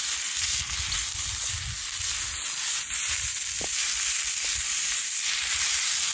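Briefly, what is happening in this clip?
Minced meat with onion and garlic sizzling steadily as it fries in an oiled skillet over a wood campfire, being cooked through. A wooden spatula stirs and scrapes the pan now and then.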